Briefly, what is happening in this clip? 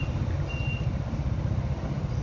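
Motorcycle engine running at road speed with wind and road noise, a steady low rumble.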